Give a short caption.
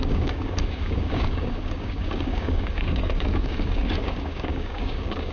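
Mountain bike ridden over forest singletrack, heard from a camera mounted on the bike: a steady rattle and crunch of tyres and frame over the rough trail, with frequent knocks and a low wind rumble on the microphone.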